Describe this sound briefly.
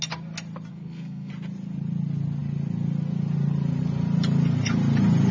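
Metal wrench clicking on the nut of a Mitsubishi L300's new lower ball joint as it is tightened: sharp, irregular clicks in quick groups.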